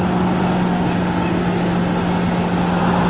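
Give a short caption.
A steady low mechanical hum holding one constant pitch, with a fainter higher drone above it, unchanging throughout.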